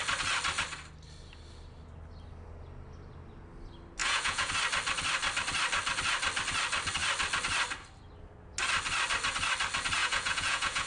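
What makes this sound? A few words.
engine starter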